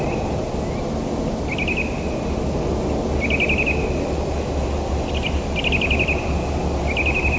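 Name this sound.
woodpecker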